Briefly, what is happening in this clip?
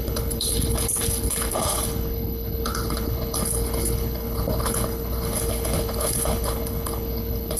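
Stainless-steel dog food bowls clanking and scraping on a tile floor as miniature pinschers tip and push them, with kibble scattering and the dogs eating in between.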